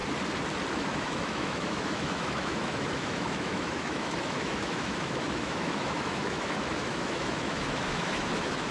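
Small mountain creek running, a steady, even rush of water spilling into a pool.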